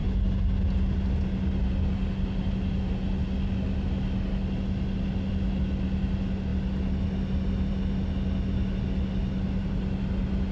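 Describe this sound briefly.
Jet airliner taxiing, heard inside the cabin: a steady engine drone with one constant low hum.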